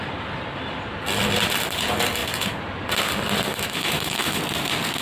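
Stick (electrode) arc welding on a square steel tube gate frame: the arc crackles and sizzles, starting about a second in, breaking off briefly near the middle, then striking again and running on.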